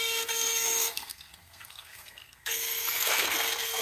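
Steady electric buzz of a homemade backpack electrofishing shocker powered up, with water trickling. The buzz cuts out about a second in and comes back sharply about a second and a half later, as the shocker is switched off and on.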